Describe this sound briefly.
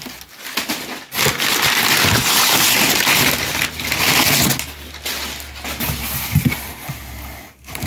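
Crumpled brown kraft packing paper crinkling and rustling in bursts as it is pulled out of a cardboard shipping box.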